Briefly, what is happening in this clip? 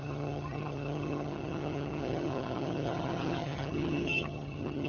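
Motorcycle engine running steadily while riding through a sandy dirt street.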